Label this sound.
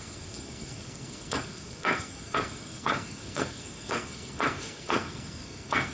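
knocking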